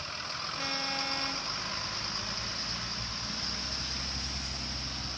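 School bus engines running as the buses pull away on a wet road, over a steady hiss, with one short horn toot about half a second in. The low engine rumble grows louder in the second half.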